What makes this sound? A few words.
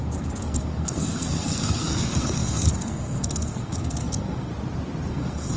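RC truck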